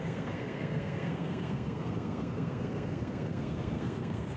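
Steady road and engine noise of a car driving at highway speed, heard from inside the cabin as a constant low rumble.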